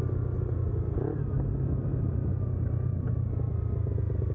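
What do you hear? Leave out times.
Kawasaki Ninja 250R's parallel-twin engine under way.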